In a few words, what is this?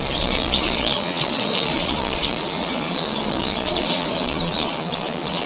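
birds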